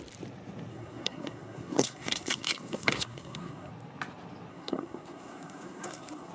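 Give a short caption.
Munchkin cats' paws thumping and scrambling on a carpeted floor as they leap and swat at a cat teaser: scattered taps and knocks.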